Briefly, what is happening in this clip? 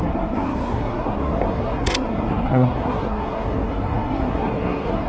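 Steady hum of street traffic.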